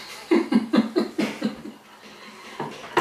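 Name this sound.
fork and plate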